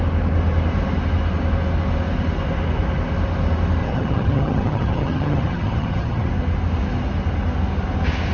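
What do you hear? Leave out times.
Diesel earthmoving machinery, a crawler excavator and dump trucks, running steadily: a continuous low engine drone with no breaks.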